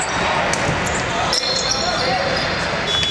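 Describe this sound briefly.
Basketball game sounds in a large sports hall: a ball bouncing on the hardwood court amid indistinct shouts and chatter from players and spectators.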